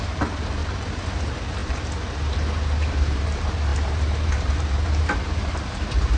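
Fish curry simmering in a small wok on a gas burner: a steady bubbling hiss with a few faint pops, over a low steady hum.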